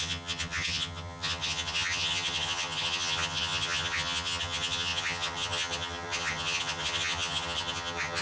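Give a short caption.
Continuous typing on a Montage prototype tenkeyless mechanical keyboard with lubed Gateron Tealios linear switches in Cherry top housings, 60 g springs, on a 1.5 mm aluminium top-mount plate.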